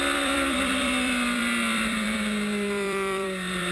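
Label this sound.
race car engine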